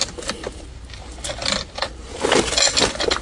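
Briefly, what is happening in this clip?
Short metallic clinks and clicks at irregular intervals as metal tools and a brass gas-pipe fitting are handled and worked together.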